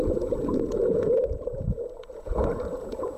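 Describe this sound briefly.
Muffled underwater sound heard through a camera held below the surface.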